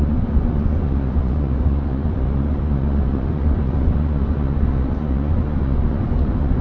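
Steady urban background noise: a low rumble with a constant hum running underneath.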